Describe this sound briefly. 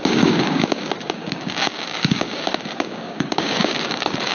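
Aerial fireworks going off.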